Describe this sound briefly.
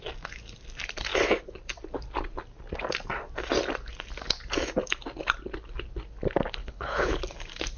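Close-miked eating: biting and chewing meat off a bone, with irregular crunching and wet mouth clicks throughout.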